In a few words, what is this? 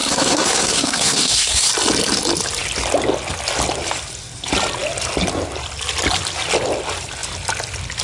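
running water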